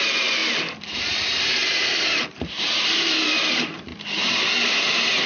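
Power drill driving screws through a steel gate hinge into plywood. The drill runs in about five stretches of a second or so each, with short stops between, and its pitch slides up and down as the motor speed changes.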